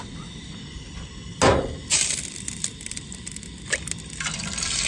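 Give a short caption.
Egg frying in hot butter in a skillet on a camp stove.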